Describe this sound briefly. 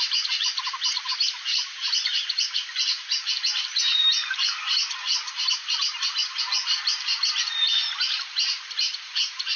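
A steady chorus of animal calls.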